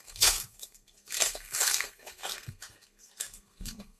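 Packaging of a sports-card hanger box being torn open and crinkled, in several irregular ripping bursts, the strongest about half a second in and around the second and a half.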